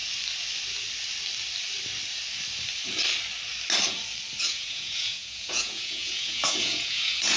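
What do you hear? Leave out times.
Potato and pea sabzi sizzling in hot oil in a kadhai.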